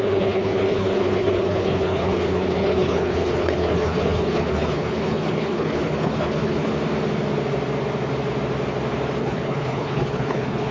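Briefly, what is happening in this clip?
A small passenger ferry's engine runs steadily under way, heard from the open deck.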